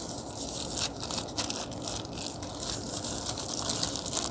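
Thin plastic bag crinkling as it is peeled off a light bulb by hand, an irregular high-pitched crackle throughout.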